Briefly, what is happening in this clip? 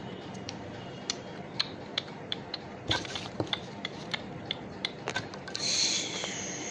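Small plastic toy kitchen pieces clicking and clattering as they are handled, in an irregular string of sharp clicks.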